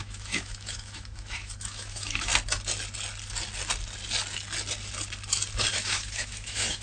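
Clear plastic bag crinkling and rustling as hands work at it and tear it open to free a set of multimeter test leads, in a run of irregular crackles.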